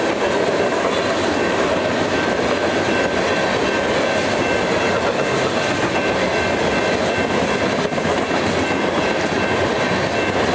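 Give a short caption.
Coal train's open-top cars rolling steadily past, a continuous rumble and clatter of steel wheels on rail, with faint steady high-pitched tones over it.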